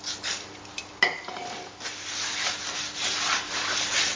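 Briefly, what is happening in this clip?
Aerosol brake cleaner sprayed in a quick series of short hisses onto a new brake disc, stripping the anti-rust storage oil so it won't contaminate the new pads.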